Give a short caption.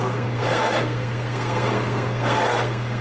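An 1888–96 Disston No. 7 rip saw, 28 inches long with 6 points per inch, ripping 4/4 white oak by hand.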